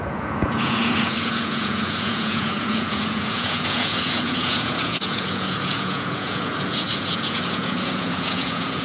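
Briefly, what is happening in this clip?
Garden hose spray nozzle spraying water onto kale leaves in a crate: a steady hiss of spray on the leaves.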